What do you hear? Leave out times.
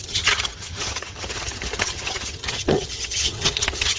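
Old reformed gym chalk blocks crushed and crumbled in the hands, a dense dry crunching and crumbling as the chalk breaks up into powder. A few sharper cracks stand out as harder chunks snap.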